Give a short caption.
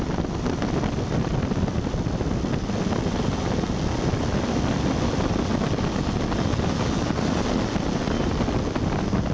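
Quicksilver MX ultralight's two-stroke engine running steadily, buried in heavy wind noise on the microphone.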